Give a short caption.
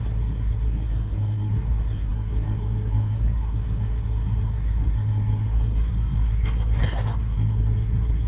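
Diesel engine of a JCB rubber-tracked micro excavator running steadily, its pitch shifting a little as the machine tracks along and the boom and bucket are worked.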